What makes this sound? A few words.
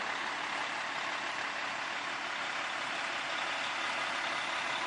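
fire truck engine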